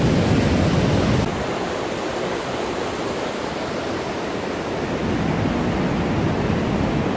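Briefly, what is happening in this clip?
Waterfall rushing: a loud, steady wash of water noise.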